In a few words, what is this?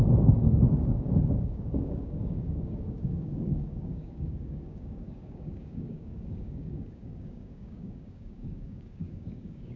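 rumble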